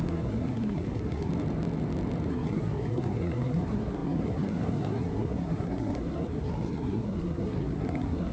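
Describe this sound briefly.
Airliner cabin noise in flight: a steady, low, even drone of engines and rushing air, heard from inside the cabin.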